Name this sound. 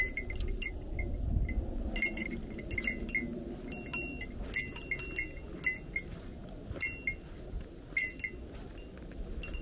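bell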